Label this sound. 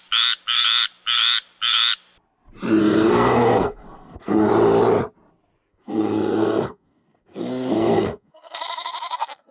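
animals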